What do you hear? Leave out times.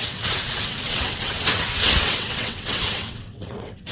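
Hands rustling and crinkling through packaging while sorting a pile of costume earrings, with scattered small clicks of pieces knocking together.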